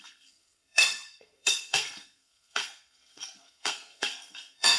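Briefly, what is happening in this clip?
A metal spoon clinking and scraping against a bowl in irregular strokes while stirring grated boiled potato with milk and olive oil.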